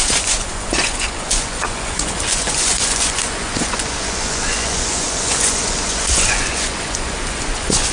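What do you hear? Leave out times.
Rocks being set and shifted around a stone fire ring, with irregular knocks of stone on stone and rustling of dry leaves as they are moved.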